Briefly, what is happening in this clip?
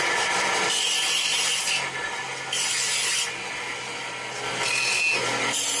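Electric bench grinder running with a steady motor whine while a large steel butcher's knife is sharpened on its stone wheel.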